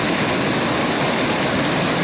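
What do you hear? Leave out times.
Mountain creek rushing over rocks: a steady, loud rush of white water.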